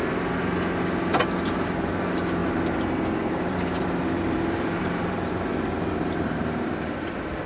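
Land Rover Discovery engine running steadily under load, heard inside the cab as it drives over a dirt track, with small rattles and one sharp knock about one and a half seconds in.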